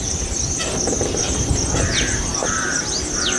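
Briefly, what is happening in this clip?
Outdoor ambience: a steady high-pitched insect drone with many short downward-sweeping bird calls, over a low rumble.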